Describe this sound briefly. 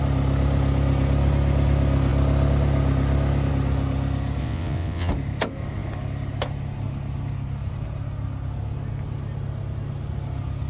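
1995 Subaru Sambar kei truck's 658 cc four-cylinder engine idling steadily.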